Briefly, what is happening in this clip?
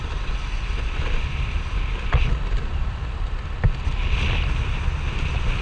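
Wind buffeting the microphone of a camera on a moving scooter, a steady low rumble with scattered knocks.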